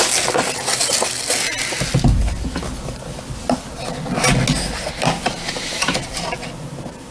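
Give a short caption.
Plastic shrink wrap crinkling and tearing as a sealed trading card box is unwrapped, with scattered light clicks and taps from handling the cardboard box.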